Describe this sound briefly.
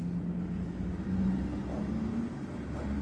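A cat moving about inside a cardboard box, its paws and claws making short taps and scrapes on the cardboard.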